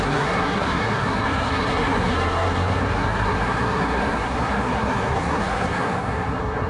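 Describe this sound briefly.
Steady city road traffic, with engines humming and tyres hissing.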